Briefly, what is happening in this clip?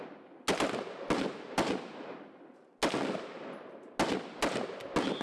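Semi-automatic rifle fire from M4-style carbines.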